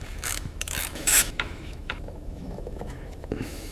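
Old intake manifold gaskets being pried and pulled out of the intake ports of a BMW M70 V12 cylinder head with a pick and gloved hands. A few short rubbing scrapes and light clicks come in the first two seconds, then a couple of faint clicks.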